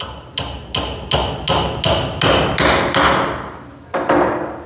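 A hammer driving a 1 1/4 inch finish nail into a wooden board held in a bench vise: nine quick blows, about three a second, each with a short ring and getting louder as the nail goes in. One more knock follows about a second later.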